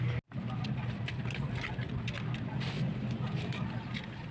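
Scattered light clicks and taps, typical of metal tile trim being handled on a tile, over a steady low hum. The sound drops out briefly about half a second in.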